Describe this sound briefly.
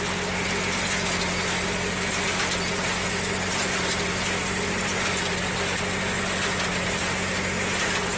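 Tractor engine running steadily, pulling a New Holland 273 square baler that is working behind it.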